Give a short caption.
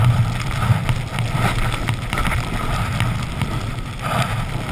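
Snowboard riding through fresh powder snow: a steady rushing hiss of snow and air over the board, broken by brief scrapes and knocks.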